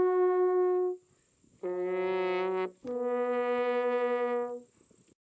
Horní Orlice, Červená Voda, Česká republika - hunters are practising hunting calls
10 September 2013, 18:00